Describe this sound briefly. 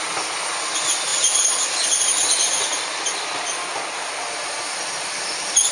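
Hitachinaka Seaside Railway diesel railcar train, led by a Kiha 37100 railcar, rolling slowly into the station with its engines running.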